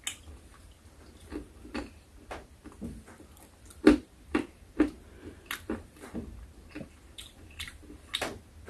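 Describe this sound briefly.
A person chewing nuts: faint, irregular crunches and clicks scattered throughout.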